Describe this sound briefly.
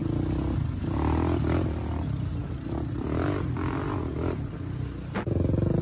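Honda 400EX quad's single-cylinder four-stroke engine running under load.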